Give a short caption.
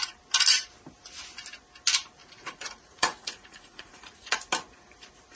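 Hand screwdriver backing small screws out of a hard plastic tablet cradle: scattered light clicks and ticks of metal on plastic and of handling the plastic housing.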